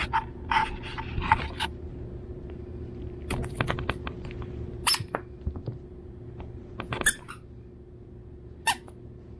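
Scattered rubbing, scuffing and sharp clicking noises from a hand brushing against the camera while handling a long-haired chihuahua puppy. A cluster comes in the first two seconds, with single clicks after that.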